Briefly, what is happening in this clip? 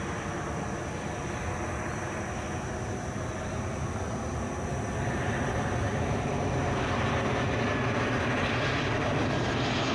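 Jet airliner engines during landings: a loud, steady rush of jet noise as a twin-jet comes in and rolls along the runway.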